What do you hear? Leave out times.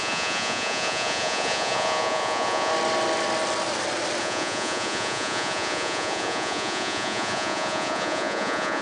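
O-gauge model trains rolling on three-rail track.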